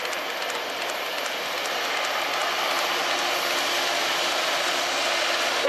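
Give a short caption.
CSX diesel freight train sounding its locomotive horn as it comes through.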